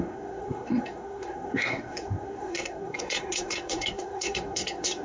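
Fingers twisting and picking at the tight plastic cap of a small hot sauce bottle: a run of quick, faint, irregular clicks over the last few seconds.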